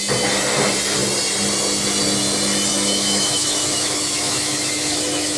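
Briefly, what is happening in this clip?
Logik front-loading washing machine in an interim spin.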